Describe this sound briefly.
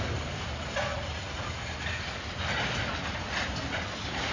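Freight train of tank cars rolling past: a steady low rumble of wheels on rail, broken by irregular sharp metallic clanks from the cars.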